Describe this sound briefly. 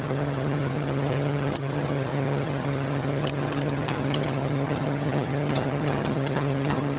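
A bunch of keys jangling and clicking against the lock of a soda vending machine's door as it is unlocked.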